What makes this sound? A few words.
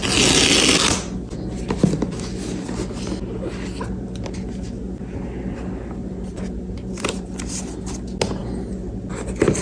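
packaging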